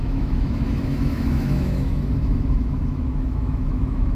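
Car engine and tyre noise heard from inside the cabin of a moving taxi: a steady low drone with a hiss that swells and fades about a second or two in.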